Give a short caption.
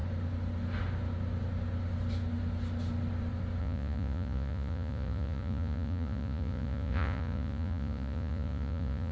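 Shipboard machinery running with a steady low hum while fish pumping resumes, broken by a few short knocks and clanks.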